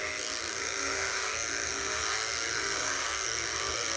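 Corded electric dog-grooming clippers running with a steady buzz as they are drawn through a Standard Schnauzer's hard coat on the throat and neck.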